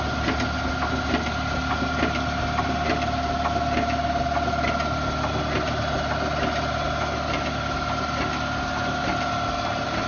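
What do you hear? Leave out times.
6-inch-scale Burrell Gold Medal Tractor's compound engine running on compressed air with a steady, even beat, alongside a steady high whine.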